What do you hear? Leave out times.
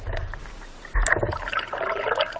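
Muffled underwater sound picked up through a camera housing.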